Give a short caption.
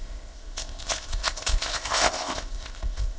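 2016 Topps Gold Label baseball cards being sorted by hand and dealt onto stacks, with foil pack wrappers crinkling and tearing open.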